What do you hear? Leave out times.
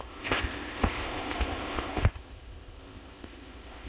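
Steady high-pitched insect trill, held without a break throughout, with a scattering of sharp clicks and knocks.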